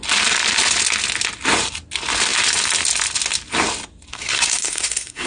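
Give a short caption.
Crunchy slime packed with microfloam and bingsu beads being squeezed and kneaded by hand, crackling and crunching with each squeeze.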